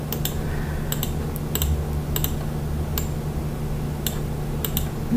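Irregular clicks and taps of a computer mouse and keyboard, about fifteen scattered through, over a steady low hum.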